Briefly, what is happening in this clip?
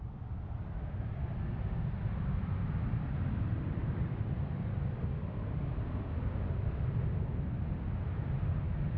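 Boeing 737-700 BBJ's twin CFM56-7 jet engines at takeoff thrust during the takeoff roll.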